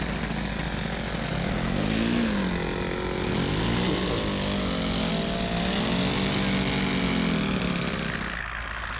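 Small petrol engine and propeller of a radio-controlled model airplane in low flight, its pitch rising and falling three times as it passes and turns. About eight seconds in the sound drops suddenly to a quieter, steadier engine.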